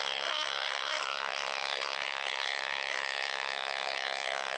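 Avro Triplane replica's piston engine running steadily as the aircraft flies low past, a continuous loud engine drone.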